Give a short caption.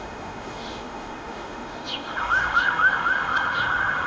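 Crows calling.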